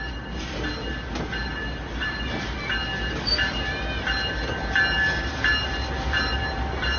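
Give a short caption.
Dash-9 diesel-electric locomotive rolling slowly past at close range, its diesel engine giving a low pulsing rumble. Steady high-pitched squealing and repeated short squeaks come from the wheels and running gear on the rails.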